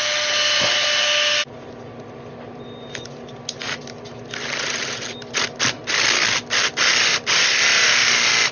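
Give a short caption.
Drill press motor running steadily as a bit bores a cluster of holes into a softwood block to hollow out a recess for a nut, its pitch sagging slightly each time the bit bites.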